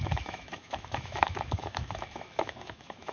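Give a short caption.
Metal spoon stirring thick paint in a thin plastic cup: irregular clicks and scrapes of the spoon against the cup wall.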